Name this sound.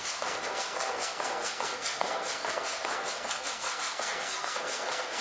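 slapper spoon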